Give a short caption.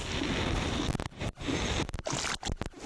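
A spinning reel being cranked as a small pike of about 200 g is wound in to the boat.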